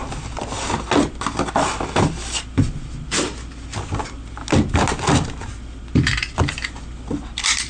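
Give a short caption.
Cardboard trading-card boxes being handled and set down on a table.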